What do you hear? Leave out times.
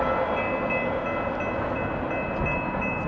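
Union Pacific intermodal freight train running, a steady noise of the train with a thin steady high whine over it.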